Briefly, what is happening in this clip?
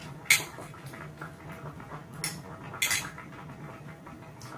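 Metal spoon and fork clinking and scraping against a ceramic plate while eating: irregular sharp clinks, thickest in the first two-thirds.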